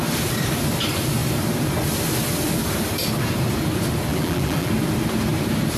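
Steady low rumble of a commercial wok range's gas burners and extraction hood, with a few sharp metal clanks of ladles against woks, about half a second in and again near the middle.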